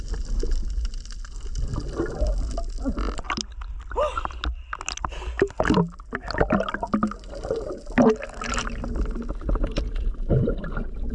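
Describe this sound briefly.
Water moving against a diver's action camera.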